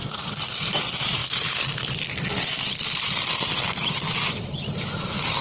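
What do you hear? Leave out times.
Carbonized marshmallow pie (charred cookie and marshmallow turned to brittle charcoal) crushed in bare hands: a dense, crackling crunch as the pieces break and crumble.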